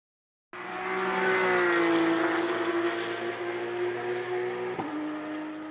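Race car engine running at high revs, starting suddenly under a second in. Its pitch dips slightly and then holds steady, with a brief click about five seconds in, and it fades away at the end.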